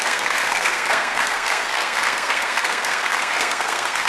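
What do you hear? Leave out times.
Audience applauding at a steady, even level.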